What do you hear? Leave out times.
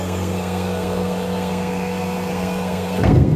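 Bobcat T190 compact track loader's diesel engine running steadily while it carries a heavy log section on its forks.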